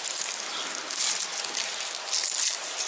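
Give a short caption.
Garlic cloves being peeled by hand.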